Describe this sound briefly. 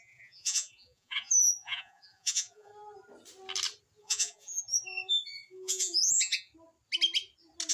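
Caged brown-chested jungle flycatchers (sikatan rimba dada coklat) calling in short, high, irregular chirps and clicks.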